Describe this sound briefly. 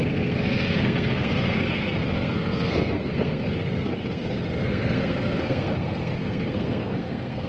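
Diesel locomotive engine running steadily as it hauls a long freight train, a low even drone.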